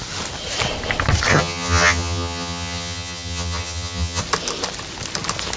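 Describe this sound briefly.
Soft taps and clicks from a card payment being handled at the till.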